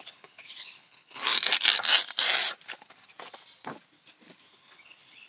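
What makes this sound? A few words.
banana leaf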